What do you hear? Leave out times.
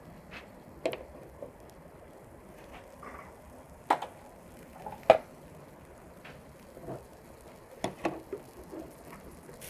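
Kebabs on metal skewers sizzling over a charcoal grill, with scattered sharp metallic clinks as the skewers are handled and turned.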